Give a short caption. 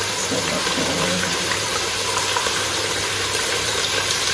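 Steady faint sizzling from a pot of beef, potatoes and spices frying on the stove, with a plastic spatula scooping meat out of a bowl of broth.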